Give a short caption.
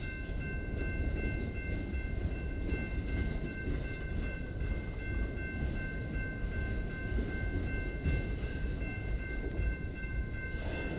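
Autorack freight cars of a long freight train rolling past close by: a steady loud rumble and clatter of steel wheels on the rails.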